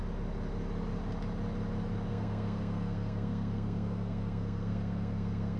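Mack big-rig diesel engine idling steadily and evenly, purring with no miss, freshly restarted after its six EPU injector tubes were replaced and the fuel system bled of air.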